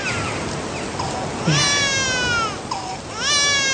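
Newborn baby crying: two long wails of about a second each, each sliding slightly down in pitch, with short whimpers between.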